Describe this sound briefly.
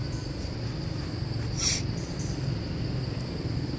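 Steady high-pitched insect drone over a low background rumble.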